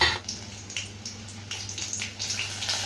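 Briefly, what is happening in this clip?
Garlic cloves, green chillies and ginger sizzling and crackling in hot sesame oil in an aluminium kadai as they are sautéed.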